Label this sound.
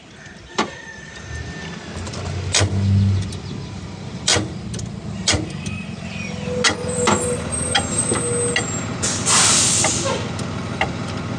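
bus engine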